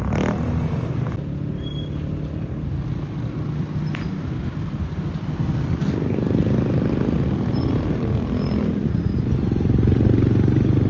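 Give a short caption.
Street traffic: motor vehicle engines passing, swelling and fading several times.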